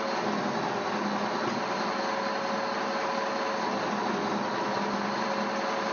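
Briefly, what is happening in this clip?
Animal feed crumbler running steadily while feed pellets are fed in and crushed, an even mechanical drone with a steady whine held through it.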